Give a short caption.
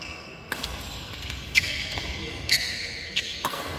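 Badminton rackets striking a shuttlecock in a fast doubles rally.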